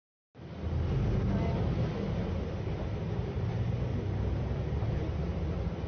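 Steady low rumbling street noise, broken by a sudden drop to silence for about a third of a second just after the start.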